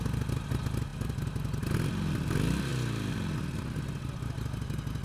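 A 2010 Harley-Davidson Iron 883's air-cooled V-twin on its stock exhaust, idling moments after starting. It is revved once about one and a half seconds in, its pitch rising and then falling back to idle.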